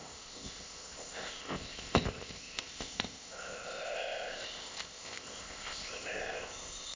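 Insects buzzing steadily at a high pitch, with a couple of sharp clicks about two and three seconds in; the sound cuts off abruptly just before the end.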